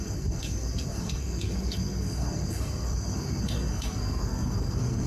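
About nine light, irregularly spaced clicks from hand tools working the valve rocker and adjuster of a Honda GX50 four-stroke engine while its valve clearance is being loosened and reset. A steady high insect trill runs behind.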